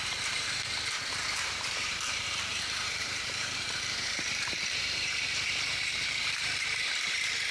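Battery-powered TOMY Plarail toy train running: a steady whirr from its small motor and gears, with scattered clicks, growing a little louder near the end.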